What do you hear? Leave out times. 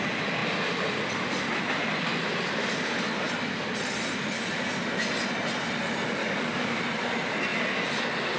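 Double-stack intermodal container well cars rolling steadily past: a continuous rumble of steel wheels on rail with clickety-clack, and brief high-pitched wheel squeals now and then.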